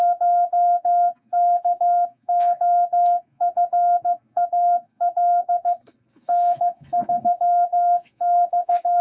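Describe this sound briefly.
MFJ-414 Classroom Morse Tutor sending random letters and numbers in Morse code at 15 words per minute: a single beep tone keyed on and off in dots and dashes, with short gaps between characters.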